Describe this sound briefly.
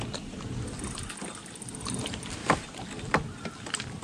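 Water lapping around a kayak in gusty wind.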